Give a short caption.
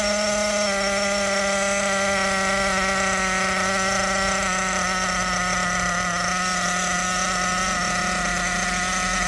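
Small nitro glow engine of a Kyosho Inferno Neo ST 3.0 1/8-scale RC truggy idling steadily, a high buzzing drone.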